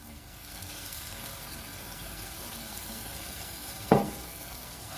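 Blended tomatoes poured into a hot pot of browned beef and onions, the pan sizzling steadily. A single short knock about four seconds in.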